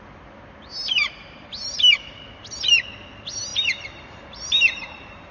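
Bald eagle calling: a series of five high, piping notes, each sliding down in pitch, a little under a second apart, starting about half a second in.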